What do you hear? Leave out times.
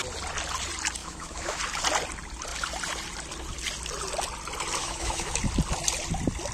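Shallow river water trickling and splashing, with small irregular splashes as a cast net is drawn in through the water.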